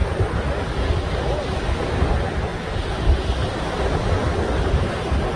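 Small waves breaking and washing up on a sandy beach in a steady surf hiss, with wind buffeting the microphone in uneven low gusts.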